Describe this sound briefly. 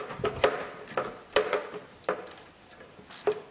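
Hand ratchet clicking in runs of rapid, even clicks as bolts inside a plastic car air filter housing are backed out. The runs come between knocks and scrapes of tool and plastic.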